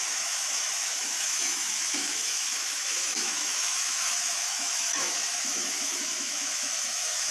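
Mustard greens and tomato sizzling steadily in hot mustard oil in a metal kadhai while a steel spatula stirs and scrapes them, with two sharp clinks of the spatula against the pan about three and five seconds in.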